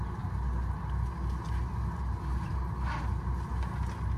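Steady low rumble and hum inside a Boeing 737 MAX 8 cabin while it is parked for boarding, with faint brief knocks or rustles.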